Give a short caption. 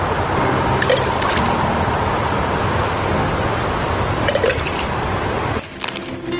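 Steady, even rushing outdoor background noise with a couple of faint clicks.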